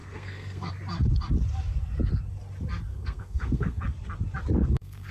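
Domestic geese honking, with several loud low thumps of handling and wind noise on the phone's microphone as it is carried.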